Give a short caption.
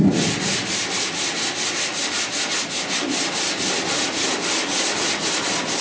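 Hand block sanding of body filler on a truck's steel cab panel with 80-grit paper, taking out the coarser 36-grit scratches: rapid, even back-and-forth strokes.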